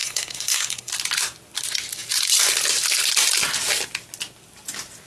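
Foil booster pack wrapper crinkling and crackling as it is torn open and the cards are pulled out. The crackling is thickest about halfway through and dies down near the end.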